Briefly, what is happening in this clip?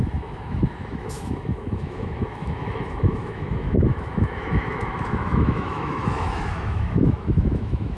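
Wind buffeting the microphone in gusts.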